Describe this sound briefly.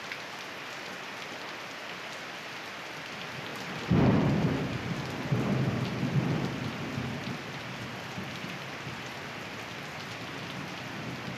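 Steady rain falling in an even hiss.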